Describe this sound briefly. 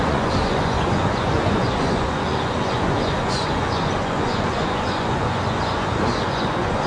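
Steady road and wind noise from a moving car, with faint high chirps repeating over it.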